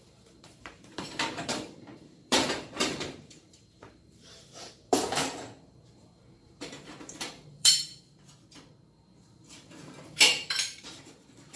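Metal grates being lifted off a four-burner gas stove and set down, clattering in several separate bursts with pauses between. Near the end, small metal burner caps clink as they are pulled off.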